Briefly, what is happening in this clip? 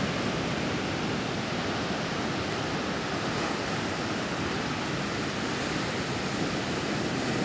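Ocean surf breaking close by.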